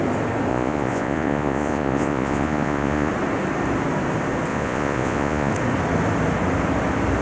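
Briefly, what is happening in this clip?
Steady rushing air noise of a spray paint booth's ventilation fans running.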